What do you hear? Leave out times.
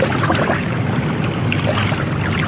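Water sloshing and bubbling steadily, with many small pops through it.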